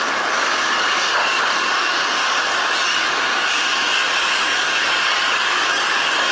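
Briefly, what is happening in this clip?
Sawmill machinery running: a loud, steady din with a few faint high whines over it.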